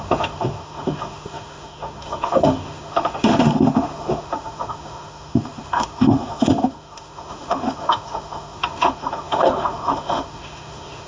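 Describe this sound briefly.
Irregular clicks, knocks and clatter of hand work with tools and parts.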